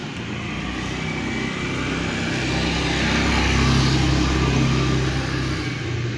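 A motor vehicle driving past close by: engine hum and road noise swell to a peak about three and a half seconds in, then fade away.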